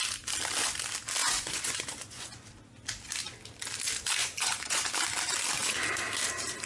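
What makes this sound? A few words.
card pack wrapper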